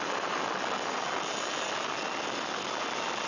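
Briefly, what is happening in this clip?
Weedhopper ultralight's two-stroke engine and propeller running steadily in cruise flight, mixed with heavy wind rush over the open cockpit.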